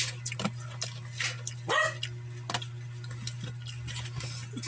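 A pet's single short, sharp bark-like call about two seconds in, over a steady low hum and scattered faint clicks.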